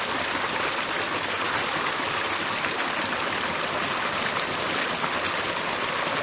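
Small stream pouring over a short drop between tree roots: a steady splashing rush of water.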